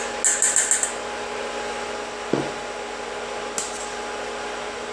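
Fine-mesh skimmer clinking against a stainless steel pot and bowl while foam is skimmed off blanching pork bones: a quick run of about five light taps in the first second, then single knocks about halfway and again later. A steady low hum runs underneath.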